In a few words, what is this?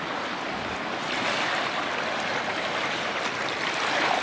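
waves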